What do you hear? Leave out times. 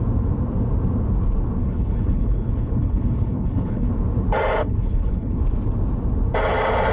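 Steady road and engine noise inside a moving car, with a CB radio loudspeaker cutting in several times. The transmissions are weak and noisy, the speech in them barely intelligible: the signal is fading with distance from the base station's makeshift aerial.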